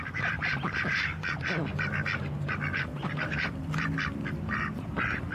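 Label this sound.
duck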